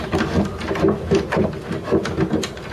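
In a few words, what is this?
trebuchet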